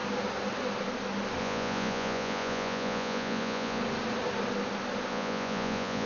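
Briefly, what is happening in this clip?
Hydraulic wave machine of a large wave flume running with a steady two-tone hum, over a constant rushing of waves breaking and running down the channel.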